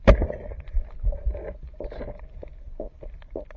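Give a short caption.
Underwater sound in a camera housing.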